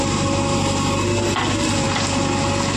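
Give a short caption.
Diesel engine of a JCB 3DX backhoe loader running steadily under load, with scattered knocks and clatter as gravel is tipped from its front bucket into a steel tractor trolley.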